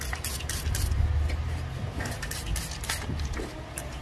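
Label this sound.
spray bottle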